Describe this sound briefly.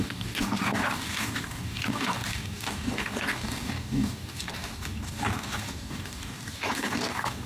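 Water sloshing and splashing in a tub as a dog is scrubbed with hands and a soapy sponge: irregular short splashes and knocks, a few of them louder.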